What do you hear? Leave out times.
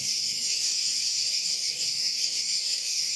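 A steady, high-pitched hiss-like drone that continues without change while nobody speaks.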